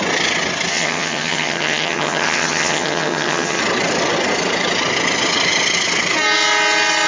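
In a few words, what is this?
train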